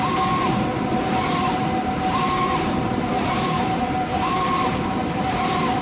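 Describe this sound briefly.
Large-format roll-to-roll inkjet printer running a feed-calibration test print.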